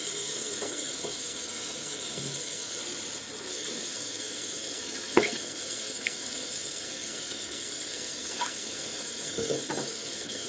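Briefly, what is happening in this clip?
Water running from a handheld shower head into a bathtub, with a few sharp knocks and splashes.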